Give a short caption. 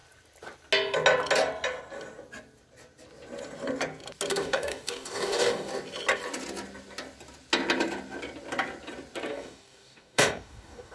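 Steel roller chain rattling and clattering over the sprockets of a Case Ingersoll snowblower's jackshaft and auger drive as it is handled and fitted, while the sprockets are lined up. The rattling comes in irregular bouts.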